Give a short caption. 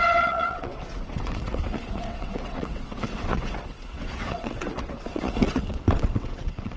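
Mountain bike riding on dirt and gravel tracks: tyres rolling over the ground, the bike rattling over bumps, and wind rumbling on the body-mounted microphone.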